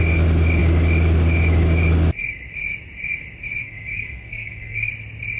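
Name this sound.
cricket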